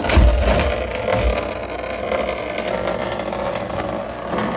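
Small submersible fountain pump running steadily, pushing water through the barrel fountain's tubing so that only a thin stream trickles from a spout, with a couple of low thumps about half a second and one and a half seconds in. The owner takes the weak flow as a sign that a higher-pressure pump is needed.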